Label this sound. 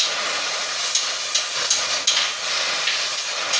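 torch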